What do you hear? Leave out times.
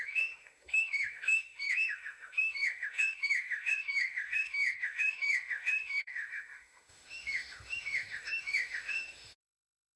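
A rufous-tailed lark singing, a jumble of short varied chirps and trills. After a brief break, a grey francolin calls.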